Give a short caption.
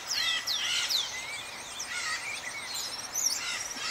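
A chorus of wild birds chirping, many short high notes sweeping downward over and over against a steady background hiss. In the later part, lower, rougher calls join in.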